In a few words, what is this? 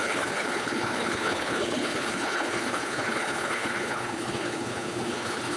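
bandsaw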